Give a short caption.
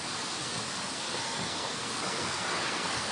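Steady rush of small waves breaking and washing over a shallow sandy beach, with faint voices in the background.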